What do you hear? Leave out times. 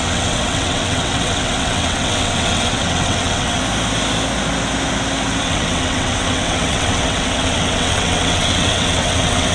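JCB 140 tracked excavator's diesel engine running steadily with a constant low hum while the boom works.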